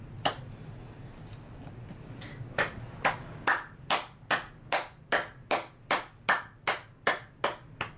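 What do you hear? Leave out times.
Patty-cake hand claps: a woman clapping her hands and patting palms with a black-capped capuchin monkey.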